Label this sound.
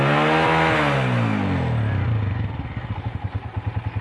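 motorcycle engine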